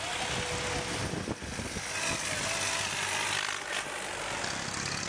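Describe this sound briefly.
Old tractor engines running with a steady low drone as tractors drive past one after another, the nearest a yellow vintage tractor approaching at road speed.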